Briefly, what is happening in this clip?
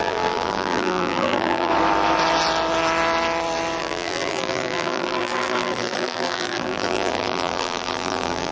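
Several classic racing motorcycles passing one after another through a set of bends, their engine notes overlapping and repeatedly rising and falling in pitch as the riders rev up and back off.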